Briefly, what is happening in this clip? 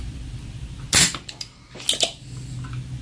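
Spring-loaded desoldering pump (solder sucker) being handled and cocked, with clicks.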